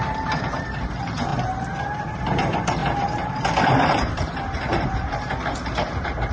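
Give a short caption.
STILL electric pallet stacker being driven, its drive motor whining with a pitch that drifts up and down as the speed changes, over rattling and clicking from the machine.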